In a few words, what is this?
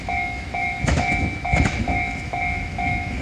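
railroad crossing alarm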